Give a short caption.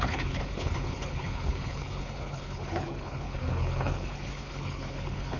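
JCB 3DX backhoe loader's diesel engine running and working under load as the backhoe digs, its hum rising and easing with the hydraulics. Scattered sharp clanks and knocks come from the bucket and arm striking soil and metal.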